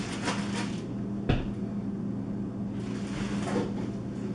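Plastic wrapping rustling and crinkling as it is pulled off a vacuum cleaner's metal wand, with a single sharp knock about one and a half seconds in.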